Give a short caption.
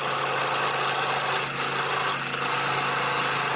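A wood lathe spinning a block of old wood while a hand-held turning tool cuts into it, giving a continuous rasping scrape.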